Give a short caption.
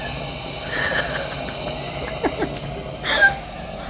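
Coleman Northstar dual-fuel pressure lantern burning with a steady hiss.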